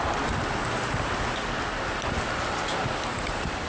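Irregular light knocks and sharp clicks over a steady rushing street noise, while moving along a paved city pavement.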